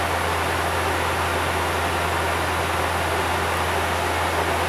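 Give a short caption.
Steady drone of a Bombardier Q400's PW150A turboprops and six-bladed propellers in cruise, heard inside the cockpit: a deep, even hum with a constant hiss over it.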